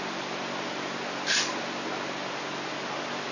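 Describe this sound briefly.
Steady mechanical hum of a running motor or fan, with three short sharp knocks.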